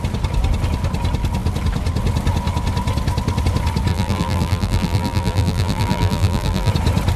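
Early petrol engine of an Ivel agricultural tractor running with a fast, even beat while the tractor tows a binder through standing oats.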